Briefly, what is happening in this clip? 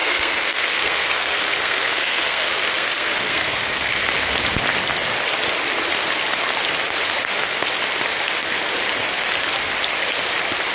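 Heavy rain falling on a river's surface: a steady hiss of drops, with scattered sharper ticks of single drops, a few of them much louder than the rest.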